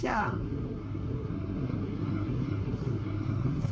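A steady low rumble of background noise, with a voice briefly drawing out a falling syllable at the start.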